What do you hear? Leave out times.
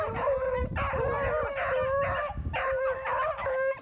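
Pack of beagles baying hard on a hot rabbit track. A few single bawls come first.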